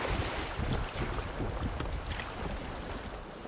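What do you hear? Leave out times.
Moving river water rushing and lapping around the paddleboard, with wind buffeting the camera microphone as a heavy low rumble.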